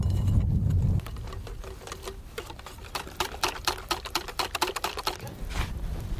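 Wire whisk beating crêpe batter in a glass bowl, the wires clicking rapidly against the glass, about five clicks a second. A low rumble comes first, for the opening second or so.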